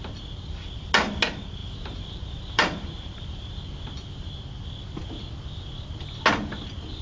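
Four sharp knocks, a pair about a second in, one near three seconds and one about six and a half seconds in, over the steady high chirring of insects and a low steady hum.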